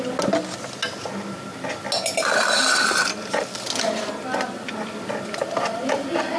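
A few sharp clicks and knocks, with a scraping rustle of about a second near the middle, from a small metal tin being handled on a stone countertop.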